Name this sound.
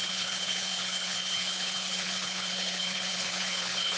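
orbital sander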